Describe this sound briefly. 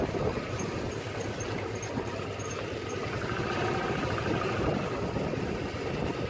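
Motorcycle engine running steadily while the bike is ridden at low speed.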